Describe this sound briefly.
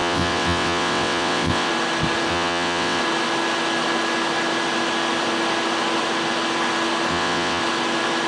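Small electric fan running steadily as it blows air through the fins of an aluminium transmission-cooler heat exchanger, a steady whir with a constant hum.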